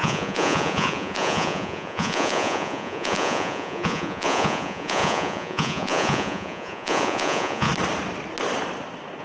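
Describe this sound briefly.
Manta 42-shot single-ignition barrage firework firing shot after shot.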